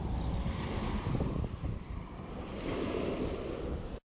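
Wind buffeting the microphone over small waves washing onto a rocky shore, with a wave surging up about three seconds in. The sound drops out for a moment near the end.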